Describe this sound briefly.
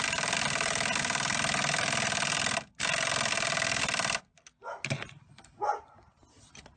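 Air tool with a 14 mm socket running the seat-belt anchor bolt in.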